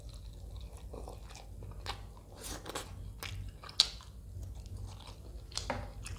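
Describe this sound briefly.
Close-up eating sounds of fish curry and chapati: chewing, wet mouth clicks and occasional crunches.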